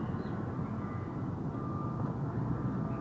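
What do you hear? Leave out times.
Steady low outdoor background rumble and hum, such as distant traffic.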